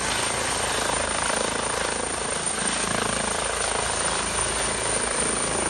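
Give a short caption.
Airbus EC135 T2+ helicopter with twin Turboméca Arrius 2B2 turboshaft engines running at take-off power, its rotor turning, before it lifts off.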